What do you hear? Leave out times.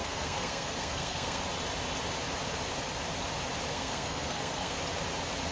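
Steady rain falling, a loud even hiss with no breaks.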